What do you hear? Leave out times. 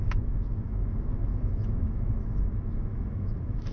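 Car being driven: a steady low rumble of engine and road noise.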